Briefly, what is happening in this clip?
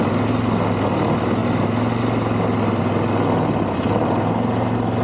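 Quad (ATV) engine running steadily as it is ridden, its pitch shifting slightly now and then with the throttle.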